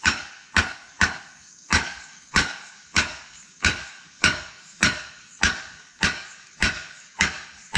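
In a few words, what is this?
chopping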